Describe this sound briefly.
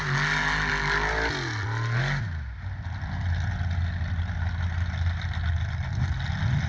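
Mega truck race engine under hard throttle, its pitch climbing, dropping and climbing again as it accelerates.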